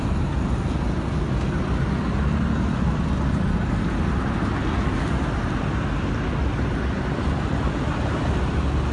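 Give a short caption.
Steady busy-street noise of road traffic.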